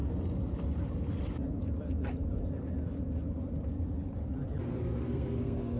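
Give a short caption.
A low, steady rumble by the river.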